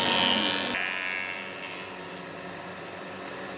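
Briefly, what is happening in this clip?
Industrial wood planer running and planing an old weathered beam: a steady motor hum and cutterhead whine over the rough, rasping noise of the knives chipping the wood.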